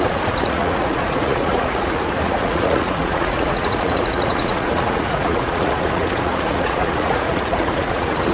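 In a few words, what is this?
crested jay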